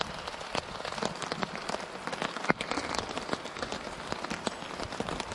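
Rain falling on an AquaQuest tarp overhead: a steady hiss with irregular sharp taps of drops striking the tarp, one louder tap a little before halfway.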